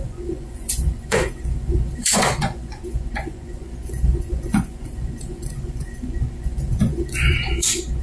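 Metal wrench on the chrome coupling nut of a toilet flushometer valve as the nut is tightened: irregular sharp metal clicks and taps, the loudest about two seconds in, and a short scrape just before a click near the end.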